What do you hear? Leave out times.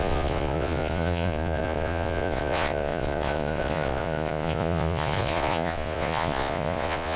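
Solowheel electric unicycle's hub motor whining over tyre rumble on asphalt, the whine rising and falling with speed and holding steady at times.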